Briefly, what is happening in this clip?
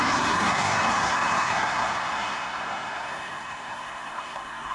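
1952 Chevrolet Deluxe wagon with a 350 V8 approaching, passing and driving away.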